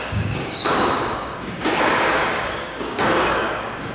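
Squash rally at fast pace: a series of sharp strikes as the ball is hit by the rackets and smacks off the walls, with short high squeaks from shoes on the court floor.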